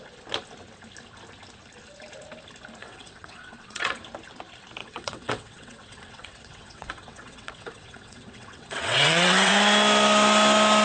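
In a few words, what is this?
sander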